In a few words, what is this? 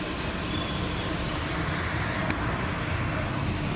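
traffic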